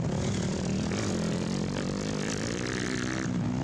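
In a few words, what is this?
dirt bike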